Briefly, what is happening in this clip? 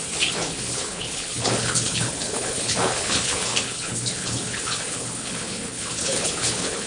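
Shower running.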